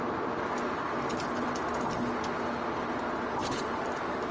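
Steady road and wind noise inside the cabin of a high-mileage 2004 SM5 LPG sedan cruising at about 100 km/h, with a constant low hum underneath and a few faint clicks. It mostly reads about 74 dB on a sound-level meter.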